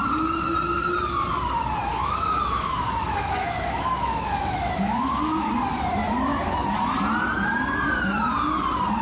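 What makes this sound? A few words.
siren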